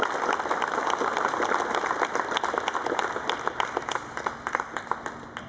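Applause, many hands clapping, thinning out and stopping about five and a half seconds in.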